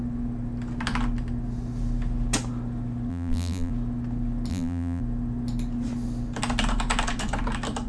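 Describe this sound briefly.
Typing on a computer keyboard: a few single key clicks.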